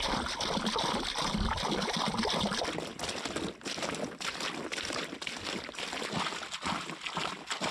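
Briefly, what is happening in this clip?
Water pouring in a stream from a plastic jug into a shallow pool on a pond liner, splashing as the pond fills.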